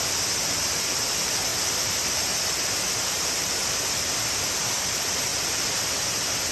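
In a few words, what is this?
stream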